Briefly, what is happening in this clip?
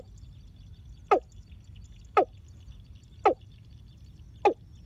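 A ground bird calling.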